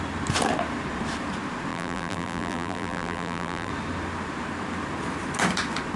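Steady low background rumble, with two brief knocks and rustles of toy figures being handled and set down in a cardboard box: one about half a second in and a sharper one about five and a half seconds in.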